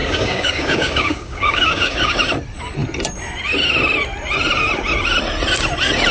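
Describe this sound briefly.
Electric drivetrain of an RC rock crawler whining as it climbs, the pitch rising and falling with the throttle.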